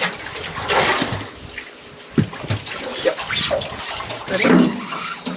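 Water splashing and lapping around a small fishing boat, with a sharp knock about two seconds in and a louder burst of splashing near five seconds.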